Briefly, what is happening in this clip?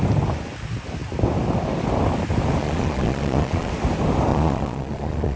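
Wind buffeting the microphone in irregular gusts, with water lapping underneath.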